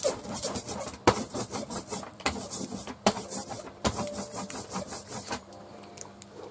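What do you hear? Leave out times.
An ink roller (brayer) rolled back and forth, charging it with printing ink for an end-grain woodblock, giving a rubbing hiss with each stroke.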